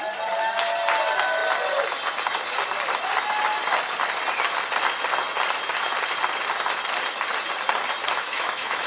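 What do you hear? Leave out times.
A room full of people applauding: a long, steady round of clapping.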